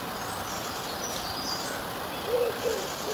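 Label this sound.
pigeon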